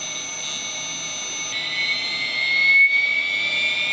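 Small brushless electric motor spinning a 3D-printed gyroscope flywheel, a steady high whine that jumps up in pitch a little under two seconds in and then slowly climbs as it speeds up.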